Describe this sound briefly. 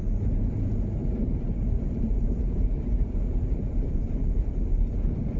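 Land Rover Discovery driving at a steady speed on a wet road, heard from inside the cabin: an even, mostly low engine and tyre noise.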